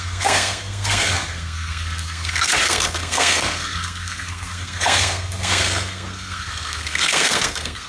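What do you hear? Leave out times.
Hot Wheels Sizzlers battery-powered toy car lapping a long plastic Fat Track loop at full speed.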